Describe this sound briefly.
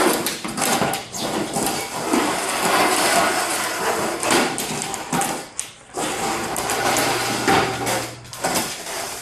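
A dog's food bowl clattering and scraping on a hardwood floor in irregular knocks as a golden retriever paws and noses it, trying to flip it over.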